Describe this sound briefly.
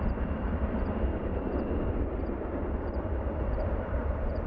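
Jet airliner engines running, a steady loud rumble with a steady whine held through it.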